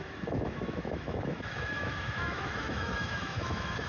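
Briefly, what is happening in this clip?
Car interior sound of a small taxi driving: a steady engine and road-noise rumble heard inside the cabin.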